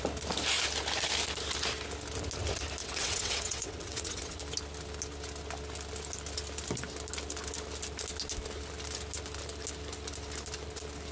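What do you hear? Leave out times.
Close handling noises of a sneaker being turned in the hands: many small irregular clicks and taps.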